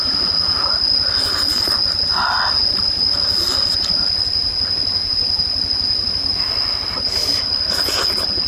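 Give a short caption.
A steady high-pitched insect drone, with short chewing and lip-smacking sounds now and then from someone eating with her fingers.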